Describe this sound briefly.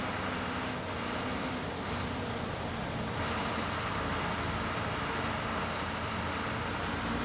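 Diesel bus engine running as heard inside the cab while driving slowly in traffic, its pitch rising and falling with the revs over steady road noise.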